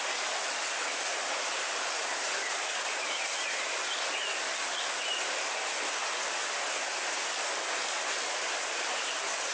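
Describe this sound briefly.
Heavy rain falling steadily, with faint bird chirps now and then.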